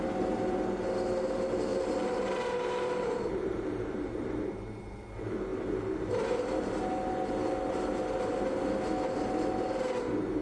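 Lathe running at about 1300 rpm while a number 4 center drill bores a center hole into the end of a 3/8-inch mild steel rod, fed by the tailstock handwheel. The drilling gives a steady pitched cutting tone in two long stretches, with a short let-up about four seconds in. It drops away about ten seconds in, leaving a quieter hum and a couple of light clicks.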